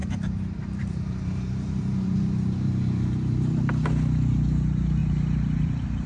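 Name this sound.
goat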